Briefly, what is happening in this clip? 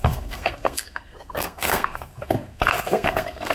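Small cardboard Topps 206 hobby box being opened by hand.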